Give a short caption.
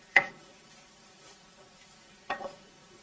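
Wooden rolling pin knocking on a granite worktop while almond paste is rolled out.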